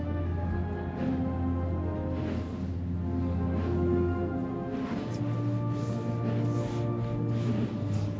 Plaza Molviedro, Sevilla, Spain - Semana Santa 2018 - Hermandad de la Soledad de San Buenaventura
Semana Santa 2018. Brotherhood - Hermandad de la Soledad de San Buenaventura. The recording start as the Paso carrying Mary enters the square and is set down in front of the open doors of Capilla del Mayor Dolor to say hello to the Pasos within. As well as the band at 4:24 you hear a woman serenade (sing a siete) the Paso from a balcony, a few seconds beofre that you hear a knock, which is the signal to set the Paso down. At 9:17 you hear a knock, this is the signal to get ready to lift the Paso, at 9:27 you hear them lift it, and then move on.
Recorder - Zoom H4N.